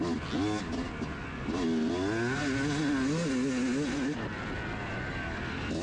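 Yamaha YZ250 two-stroke motocross engine being ridden on and off the throttle, its pitch rising and falling. It revs sharply upward near the end as the bike accelerates.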